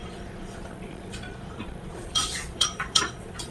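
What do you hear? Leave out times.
Eating utensils clinking and tapping on plates, bowls or cups during a meal: scattered light clinks.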